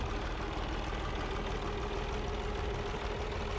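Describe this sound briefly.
1943 Fordson Model N tractor's 4.0-litre four-cylinder diesel engine running steadily.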